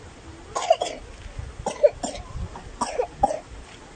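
A person coughing repeatedly: four bouts of short, sharp coughs about a second apart, each of two or three quick coughs.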